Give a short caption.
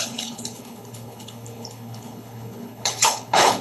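Stainless steel tongs clinking against a ceramic wok as a fried fish fritter is lifted out of the oil: a few light clicks.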